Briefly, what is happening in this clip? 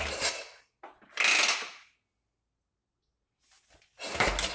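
Motorcycle being kick-started over and over.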